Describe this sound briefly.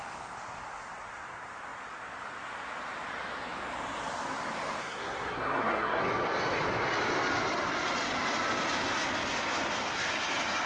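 Four rear-mounted Soloviev D-30KU turbofan engines of an Ilyushin Il-62MGr on landing approach.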